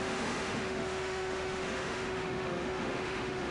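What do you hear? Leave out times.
Apprentice S15e's electric motor and propeller whining at a steady pitch, heard from a camera riding on the plane, under loud wind rushing over the microphone.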